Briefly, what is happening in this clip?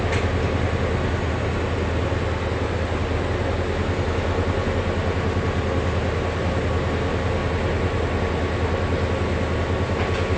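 Ship's engine machinery running steadily: a low drone with a faint steady whine above it.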